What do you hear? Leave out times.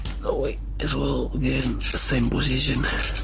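Small plastic and metal parts of a Mini 4WD model car being handled and fitted by hand.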